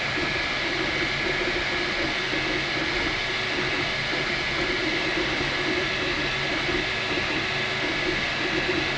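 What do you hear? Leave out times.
MakerBot 3D printer running at normal speed: a steady whir with a thin constant whine, and a lower hum that wavers rapidly as the stepper motors drive the extruder.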